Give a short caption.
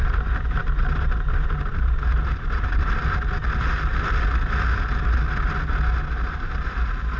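Steady wind rush on the microphone from riding a Suzuki Burgman 650 maxi-scooter at road speed, with the scooter's drone underneath.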